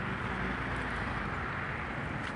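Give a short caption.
Steady road traffic noise from the street.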